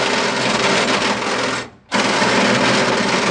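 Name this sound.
metal cutting tool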